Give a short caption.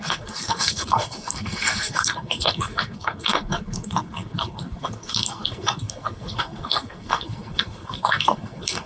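Close-miked eating of mini Thai durian: biting and chewing the soft fruit flesh, with many short mouth clicks and smacks.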